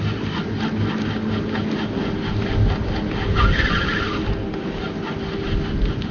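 A spinning reel being cranked steadily to retrieve a surface frog lure, making a low, even whirr, with wind rumbling on the microphone.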